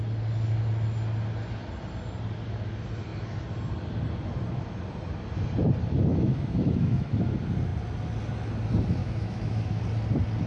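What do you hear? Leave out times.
Cathay Dragon Airbus A330-300 on final approach with landing gear down, its jet engines a steady rumble that grows gradually louder as it comes closer.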